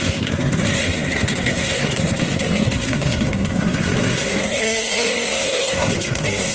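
Motorcycle engines running as bikes pull away one after another. About five seconds in, one engine is revved in a long rising climb, then revved again near the end.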